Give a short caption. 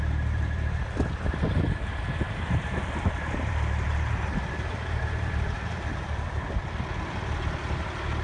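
Caterpillar diesel engine of a Ford LTL 9000 truck idling steadily through its twin vertical exhaust stacks.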